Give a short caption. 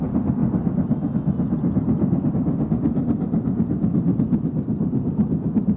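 LMS Princess Royal class four-cylinder Pacific No. 6201 Princess Elizabeth working a train under steam, with a fast, even exhaust beat.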